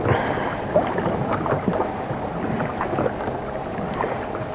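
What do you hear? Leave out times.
Small waves lapping against a fishing boat's hull, with light wind on the microphone and a few faint sharp clicks.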